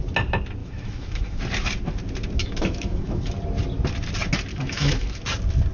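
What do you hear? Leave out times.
Hand tools chipping out brickwork and render.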